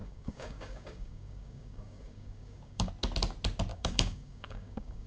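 Typing on a computer keyboard: a few faint clicks near the start, then a quick run of keystrokes about three seconds in.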